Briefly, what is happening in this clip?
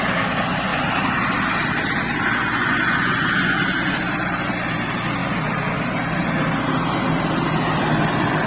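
Scag Turf Tiger zero-turn mower with a Caterpillar diesel engine, running steadily under load with the deck blades spinning as it cuts thick, tall grass.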